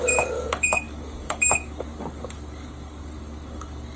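Giantex portable washing machine's control panel beeping as its Process button is pressed repeatedly to step through the wash programs: about four short high beeps, each with a light click of the button, in the first two seconds.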